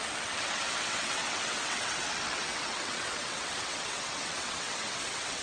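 Shallow creek water spilling over low shale rock ledges in small cascades, a steady rushing splash that holds even throughout.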